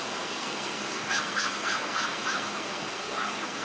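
A bird calling: a quick run of five short, clipped calls about a second in, then softer calls near the end, over a faint steady hiss of woodland air.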